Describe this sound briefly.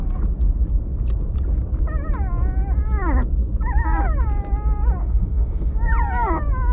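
Puppies whining and crying.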